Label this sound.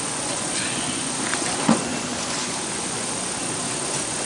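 ambience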